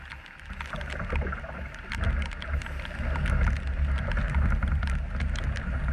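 Whitewater rushing and slapping against the hull of a 17-foot Prospector canoe as it runs into a rapid, with a deep churning rumble that grows louder about half a second in and again about two seconds in. Many small ticks sound over the rush.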